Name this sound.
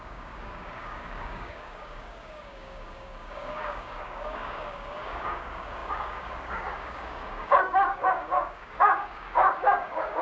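dog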